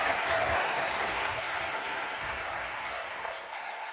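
Audience applauding, the sound gradually fading out.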